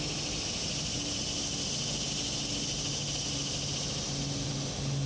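Cicada buzzing in the trees: a fast pulsing drone that swells in at the start and fades out near the end. Under it runs a low steady hum that grows a little louder near the end.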